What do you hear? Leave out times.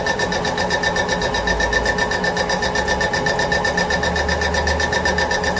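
CNC milling machine spindle turning an 11-inch fly cutter bar at 520 rpm, taking a light rough cut across the face of a cast aluminum plate.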